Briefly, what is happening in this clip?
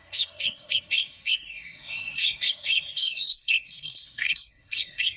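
Male Oriental magpie-robin (kacer) singing loudly and almost without a break: a fast, varied stream of whistles, slurred notes and sharp clicking notes, with a few short pauses.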